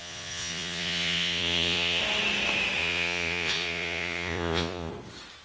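Table saw running as a cedar strip is ripped with a push stick; its whine slowly drops in pitch as the blade winds down and fades out near the end, with a couple of light knocks.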